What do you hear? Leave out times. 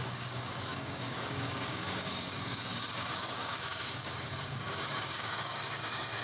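Welding on a car's exhaust silencer pipe from underneath the car: a steady hiss with a low, even hum beneath it.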